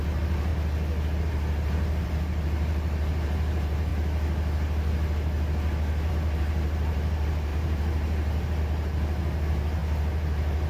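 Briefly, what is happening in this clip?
Large sawmill band saw running steadily while its blade cuts through a slab of gayam wood. The sound is loud and constant, with a deep hum underneath.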